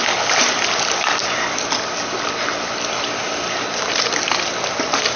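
Swimming-pool water sloshing and lapping as two people move about in it, with small splashes and drips.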